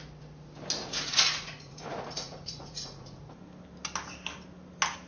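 Metal knife and fork scraping and clinking on a ceramic plate as a plate of noodles is cut up: a string of short, irregular scrapes and taps, the loudest about a second in.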